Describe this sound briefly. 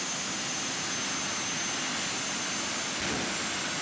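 Two jet dragsters' turbine engines running on the starting line.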